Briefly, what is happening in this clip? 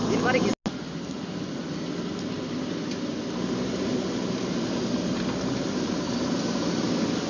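JCB 3DX backhoe loader's diesel engine running steadily as the machine works and drives on the dirt site.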